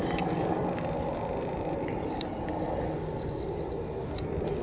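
Sikorsky S-92 search and rescue helicopter flying past overhead: a steady low rumble of rotors and turbines.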